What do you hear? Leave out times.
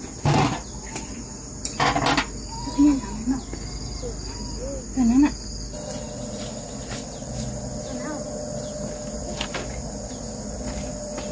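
Steady, high-pitched insect chorus of crickets.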